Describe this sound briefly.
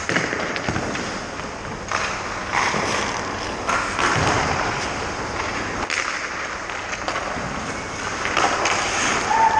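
Hockey skate blades scraping and carving the ice close by, with sharp knocks and clacks on the ice throughout.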